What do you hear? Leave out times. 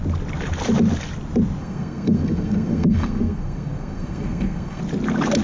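Lake water lapping and slapping against a plastic fishing kayak's hull.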